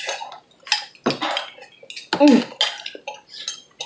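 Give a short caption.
Spoon clinking and scraping against a plastic container and a glass bowl, with wet mouth noises as a bowl is licked clean.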